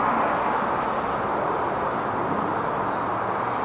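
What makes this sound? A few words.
traffic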